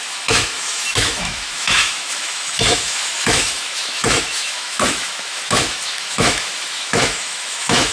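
Cutlass (machete) chopping into bamboo: about a dozen sharp, steady strikes, roughly one every three-quarters of a second.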